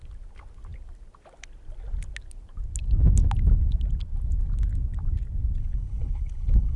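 Wind buffeting the microphone: a low, uneven rumble that grows stronger about two and a half seconds in, with scattered light ticks over it.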